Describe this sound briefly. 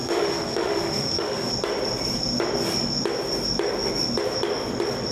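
Chalk writing on a chalkboard: irregular taps and short scrapes as the chalk strikes and drags across the board. Under it runs a steady high-pitched pulsing trill.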